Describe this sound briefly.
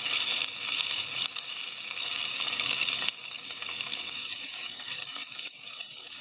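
Chicken thigh pieces and eggplant sizzling in oil in a frying pan, turned with wooden chopsticks.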